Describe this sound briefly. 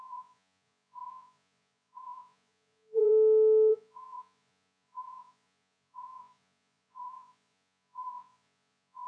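Computer countdown beeps from the QuickPwn jailbreak tool.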